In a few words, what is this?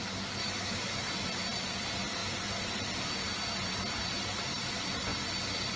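vacuum cleaner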